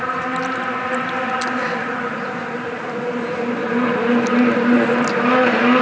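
Polaris IQR 600 snowmobile's two-stroke engine running at a steady high pitch as the sled skims across open water, growing louder over the last couple of seconds.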